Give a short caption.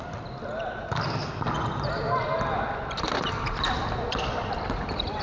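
A volleyball being struck during a rally in a large, echoing gymnasium.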